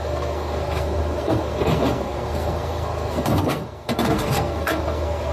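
A handful of separate knocks and clatters as things are handled and set down while the white lithium grease is fetched, over a steady low hum.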